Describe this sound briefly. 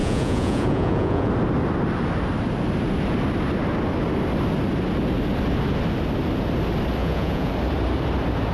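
Freefall wind rushing over a skydiver's helmet-mounted camera microphone: a loud, steady roar.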